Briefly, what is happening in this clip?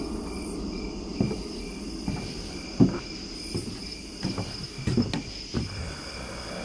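Crickets chirping steadily in a night ambience, with a few short, scattered knocks.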